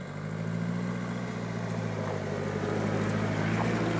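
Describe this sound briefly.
Mercedes-Benz E-Class All-Terrain driving on a rough dirt and stone forest track: a steady engine note under tyre noise on the loose surface.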